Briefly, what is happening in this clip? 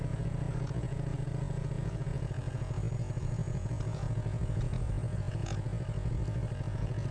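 Small motorcycle engine running as it rides along.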